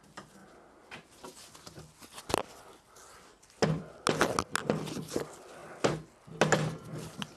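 Clunks, knocks and rattles of a heavy cast-iron steam waggon regulator body being handled and clamped into a bench vise. A sharp knock comes about two and a half seconds in, and the loudest clattering is about halfway through and again near the end.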